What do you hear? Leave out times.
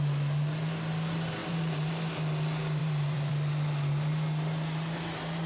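Limited Pro Stock pulling tractor's turbocharged diesel engine running at full throttle under heavy load, pulling the weight sled down the track.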